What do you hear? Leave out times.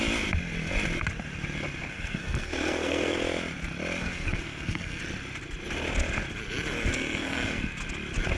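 Motocross bike engine heard close up from a camera mounted on the bike, revving up and falling back again and again under hard acceleration, with knocks and rattles from the bike over the bumps of the track.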